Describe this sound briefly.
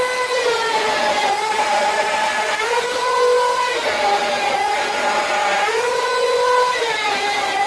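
Handheld wood router on a flattening sled, cutting across a cured epoxy-and-wood tabletop.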